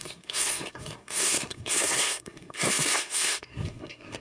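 A person slurping cold spicy bibim noodles off chopsticks, several noisy slurps about a second apart with chewing between them, close on a headset microphone.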